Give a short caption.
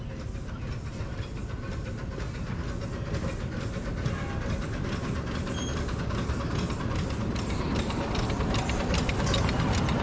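A 7¼-inch gauge miniature steam locomotive hauling open passenger cars approaches and runs past, growing steadily louder.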